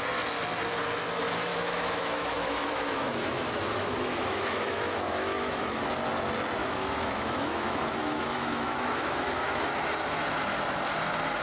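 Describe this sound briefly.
A pack of dirt-track street stock race cars running hard around the oval, several engines at once, their pitch rising and falling as the cars go through the turns and down the straights.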